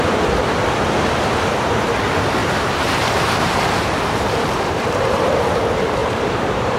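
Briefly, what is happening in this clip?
Steady wind-like rushing ambience, even throughout, with a faint hum underneath.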